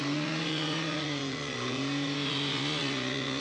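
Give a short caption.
Honda XR100's small single-cylinder four-stroke engine working hard as the dirt bike is ridden through snow.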